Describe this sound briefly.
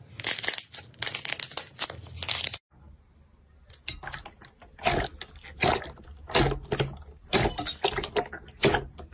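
Hands squeezing and stretching slime: a quick, dense run of small sticky clicks and crackles.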